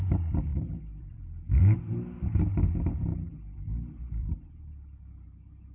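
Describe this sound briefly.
A 2020 Toyota Supra's turbocharged 3.0-litre BMW inline-six, heard at its stock twin exhaust tips, is revved repeatedly while stationary. It idles between sharp blips that rise in pitch.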